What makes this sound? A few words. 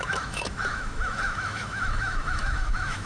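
crow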